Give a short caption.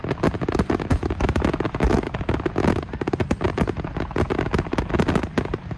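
Aerial fireworks in a finale barrage.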